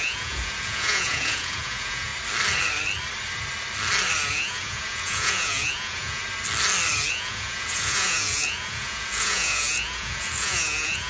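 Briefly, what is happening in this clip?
Handheld rotary tool running at high speed, its bit grinding grooves into a coconut shell.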